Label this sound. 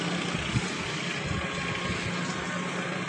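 engine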